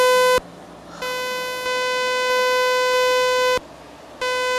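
Electromagnetic emissions from an illuminated Open sign, picked up by an EMF Explorer badge and turned into sound: a loud, steady buzzing tone that cuts out briefly twice and comes back.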